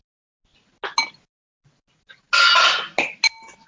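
A metal spoon clinking against a glass bowl: a couple of light ringing clinks about a second in and two more near the end, with a brief scraping rustle between them.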